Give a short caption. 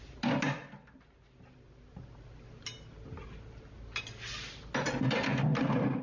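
Kitchen handling sounds on a countertop.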